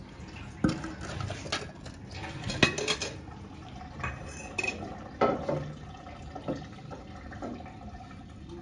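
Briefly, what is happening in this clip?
Kitchen clatter of dishes and cutlery: irregular clinks and knocks of plates, bowls and utensils being handled.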